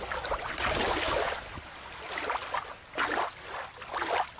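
Shallow water lapping and splashing around a toy being dipped at the water's edge; about two seconds in the sound changes to intermittent gurgling water in short bursts.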